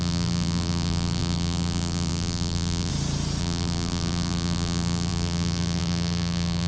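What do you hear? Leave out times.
Wood-Mizer LT35 bandsaw mill running steadily under load as its band blade saws lengthwise through a log.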